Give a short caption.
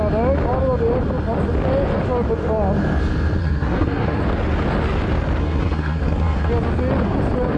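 Can-Am Outlander Max 1000 XTP quad's V-twin engine running under throttle, with tyres rolling on brick paving.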